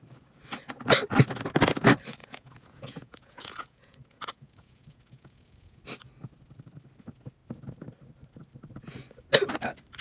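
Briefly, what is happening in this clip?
Makeup being handled and applied: irregular bursts of rustling and brushing from brushes and compacts, with a few sharp clicks and taps from cases and containers.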